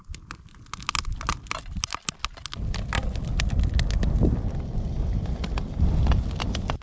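Lumps of coconut oil being shaken from a glass jar into a steel frying pan set on a Swedish candle fire: a string of small clicks and taps, joined about two and a half seconds in by a low rumble of wind on the microphone.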